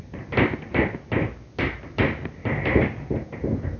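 Repeated banging on the ceiling from the apartment upstairs: a run of knocks, about two to three a second, unevenly spaced.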